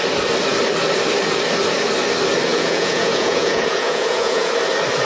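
Handheld hair dryer running steadily, a constant blowing whir as it blows onto a wet cat's fur.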